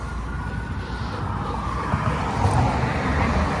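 Steady low background rumble with no distinct sounds standing out.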